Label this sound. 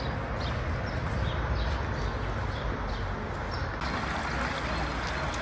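waterfall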